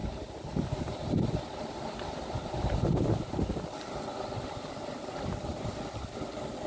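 Steady low mechanical hum, engine-like, with two brief louder low bumps about one and three seconds in.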